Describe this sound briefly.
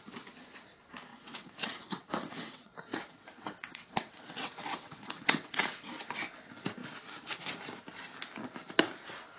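Cardboard box being opened by hand, with irregular scratching, tapping and clicking of fingers and flaps against the card.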